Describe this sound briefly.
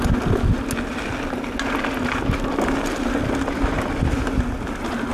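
Mountain bike rolling fast down a dirt and leaf-covered singletrack: a steady low hum from the knobby tyres.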